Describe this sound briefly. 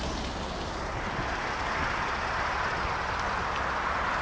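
Steady, fairly quiet outdoor background noise.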